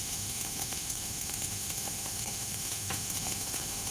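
Eggs and termite mushrooms frying in lard in a pan: a steady sizzle with scattered crackling pops.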